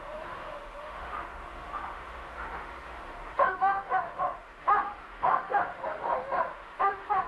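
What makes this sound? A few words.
dog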